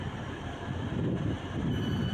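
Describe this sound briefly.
Trains at a station platform.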